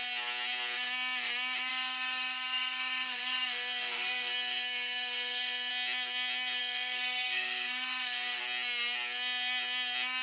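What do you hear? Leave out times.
Lionel 1065 diesel locomotive's electric motor running under power, held in the hand off the track: a steady whine with many overtones that wavers slightly in pitch.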